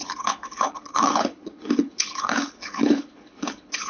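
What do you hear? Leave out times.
Hard ice chunks being bitten and chewed close up: a dense run of sharp crunches and cracks in quick succession.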